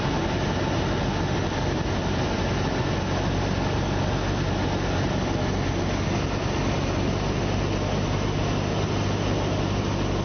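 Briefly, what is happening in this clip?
Cessna 172's piston engine and propeller droning steadily, heard from inside the cabin during the descent to land.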